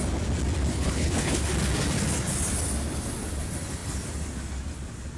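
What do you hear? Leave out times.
Covered hopper cars of a freight grain train rolling past, their steel wheels rumbling on the rails.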